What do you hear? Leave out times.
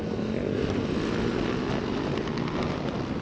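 Dirt-track racing motorcycles running laps of a small oval, engines revving up and down through the turns.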